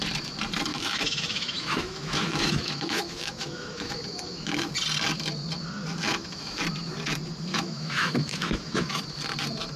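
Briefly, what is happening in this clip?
Scissors snipping through plastic shade netting, faint small irregular clicks with rustling of the mesh as the excess is trimmed away.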